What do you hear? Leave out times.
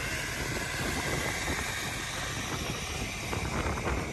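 Wind buffeting a handheld camera's microphone.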